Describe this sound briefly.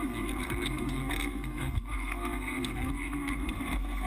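Subaru Impreza rallycross car's flat-four engine, heard from inside the stripped race cabin, running hard under race load. Its pitch rises and falls with throttle and gear changes, with a few brief knocks.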